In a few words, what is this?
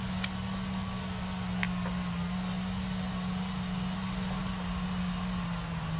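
machine hum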